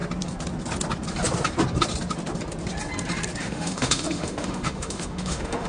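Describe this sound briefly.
Racing pigeons cooing, a low continuous murmur, with scattered sharp clicks and taps among the birds.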